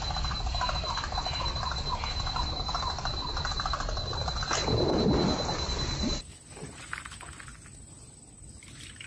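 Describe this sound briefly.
Topwater lure being retrieved across the water, sputtering and splashing at the surface.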